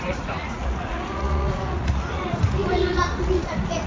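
Children's voices calling out across an open football pitch during play, with one ball-kick thud about two-thirds of the way through.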